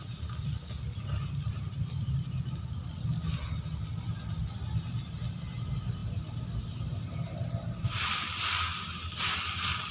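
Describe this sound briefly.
Insects buzzing steadily in a high, fast-pulsing chorus over a low steady rumble.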